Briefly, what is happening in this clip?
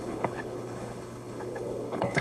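Close rustling of tall grass and handling noise against the body-worn action camera, broken by sharp knocks.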